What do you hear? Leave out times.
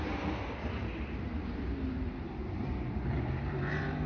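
A SMART modified race car running qualifying laps alone on a short oval.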